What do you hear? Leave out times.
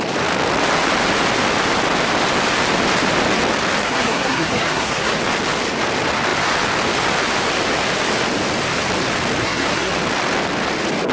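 Steady rush of wind buffeting the microphone of a camera riding on a moving scooter, with no clear engine note standing out.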